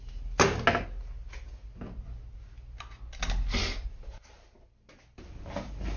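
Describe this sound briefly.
Workshop handling noises: scattered knocks and clatter of tools and workpieces being picked up and set down.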